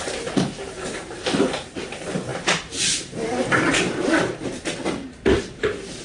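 Belongings being handled in a small room: rustling and light knocks, with a sharp knock or thump about five seconds in.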